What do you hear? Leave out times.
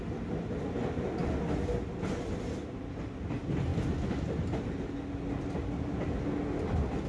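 Inside a JR East 205 series 1100 subseries motor car: a brief high sound early on.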